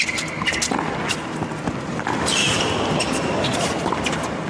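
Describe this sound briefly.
Tennis rally on an indoor hard court.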